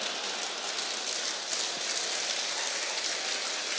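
Audience applauding, a steady dense clapping that holds at one level.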